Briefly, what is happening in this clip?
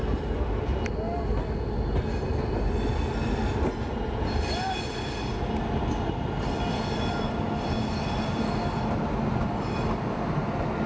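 A passenger train hauled by a WAP-7 electric locomotive rolling past close by, its coach wheels running on the rails.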